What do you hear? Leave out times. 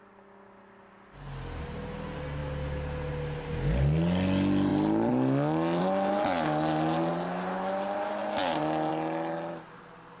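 A Volkswagen Golf accelerating hard away through the gears, its engine note climbing and dropping at three upshifts before fading into the distance.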